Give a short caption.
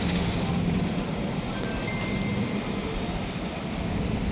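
Steady rumble of busy city street traffic.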